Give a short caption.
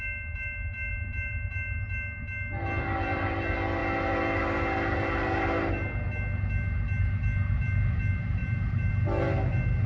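BNSF freight locomotive's multi-chime air horn sounding in a long, long, short, long pattern, the standard grade-crossing warning.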